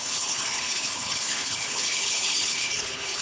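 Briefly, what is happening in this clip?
Table saw running and ripping a block of hardwood: a steady blade whine under the hiss of the cut.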